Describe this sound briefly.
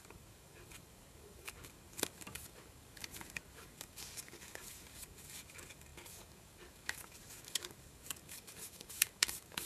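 Sheet of origami paper being folded and creased by hand: faint, irregular crinkles and short, sharp crackles as fingers press the folds.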